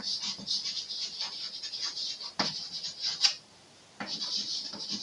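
Chalk writing on a blackboard: faint scratching strokes and small taps as words are written, with a short pause about three and a half seconds in.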